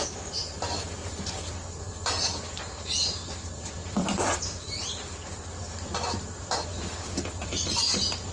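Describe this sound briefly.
Hand screwdriver turning screws back into the plastic housing of a twin-tub washing machine's wash gearbox: irregular clicks and short scratchy scrapes, some in quick clusters, over a faint steady low hum.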